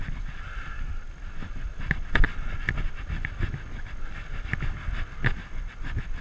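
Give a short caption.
Framed Alaskan fat-tire mountain bike rolling over a dirt singletrack trail. Its tyres rumble steadily, and the bike knocks and rattles often as it bumps along.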